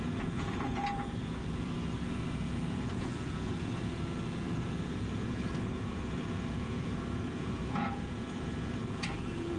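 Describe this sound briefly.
Case CX80 excavator's diesel engine running steadily, heard from inside the cab while the hydraulics work the boom and bucket. A few light knocks come through now and then.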